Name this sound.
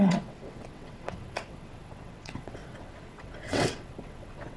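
cough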